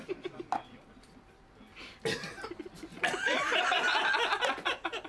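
Men laughing in quick rhythmic pulses, getting louder about halfway through.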